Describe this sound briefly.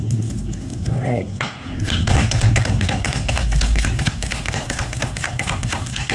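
A deck of tarot cards being shuffled by hand: long runs of rapid soft clicks and flicks as the cards slide and tap together, with a few short pauses between bouts.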